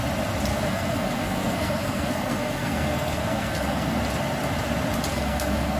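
Chopped bacon and onion sizzling steadily in a frying pan as the bacon fat renders out, with a few faint clicks near the start.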